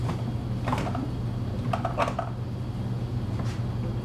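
A few light clicks and knocks of kitchen containers being handled and set down on a counter: one about a second in, a short cluster near the middle, a fainter one near the end, over a steady low hum.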